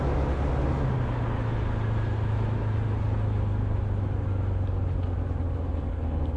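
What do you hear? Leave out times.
A motor vehicle's engine running at steady speed with road noise.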